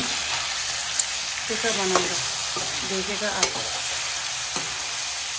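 Pieces of meat and potato frying in oil in a metal wok, with a steady sizzle. A metal slotted spoon stirs them, scraping the pan and clinking against it a few times.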